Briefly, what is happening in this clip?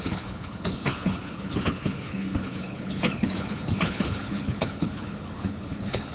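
Pak Business Express passenger coaches rolling past as the train pulls out, wheels clacking over the rail joints in an irregular run of clicks over a steady low rumble.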